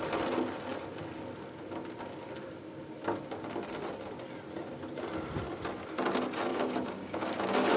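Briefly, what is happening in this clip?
Wind-driven rain spattering against a window pane.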